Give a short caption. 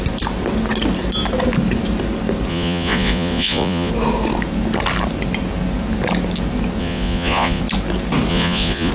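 Close-up mouth sounds of someone eating sticky cotton candy.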